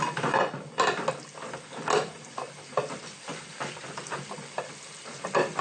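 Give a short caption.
Kitchen tap running into a sink while dishes are washed by hand: water splashing over a stainless steel pot and plates as they are scrubbed and rinsed.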